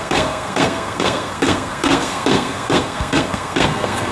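Steady, even hammer blows on a fullering tool set on a red-hot steel bayonet blade, about two strikes a second: nine sharp metallic knocks that stop a little under four seconds in.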